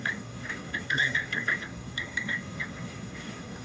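Dry-erase marker squeaking on a whiteboard while arrows are drawn: a run of short, high squeaks, loudest about a second in.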